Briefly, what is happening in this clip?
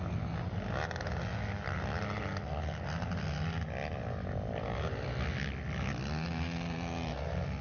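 Several racing quads (four-wheel ATVs) running hard around a dirt motocross track, their engine notes rising and falling as the riders rev through the turns and jumps.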